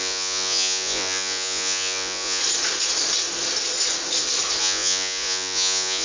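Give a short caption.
Kitchen tap running into a stainless steel sink while food is rinsed by hand in a plastic colander.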